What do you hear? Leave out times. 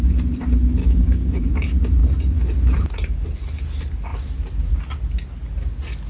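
Close chewing and biting of a meal of rice, fried shrimp, sambal matah and raw lettuce eaten by hand, with wet mouth sounds and scattered crunches.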